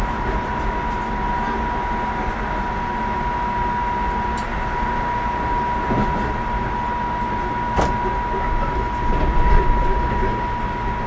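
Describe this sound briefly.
Running noise heard inside the passenger saloon of a Keisei AE100 electric train: a steady rumble of wheels on rail with a constant high tone and occasional clicks.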